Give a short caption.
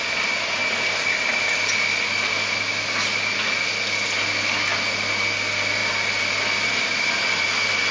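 Hydraulic excavators running steadily while demolishing a brick building, with scattered knocks and clanks of rubble.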